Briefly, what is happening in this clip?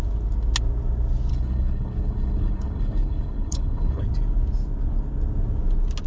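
Steady low rumble of road and engine noise inside a moving car's cabin.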